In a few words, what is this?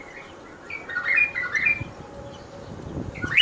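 bulbul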